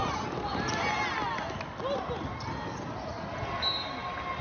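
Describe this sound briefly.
Indoor youth basketball game: a ball dribbling on the court and spectators and players talking and calling out.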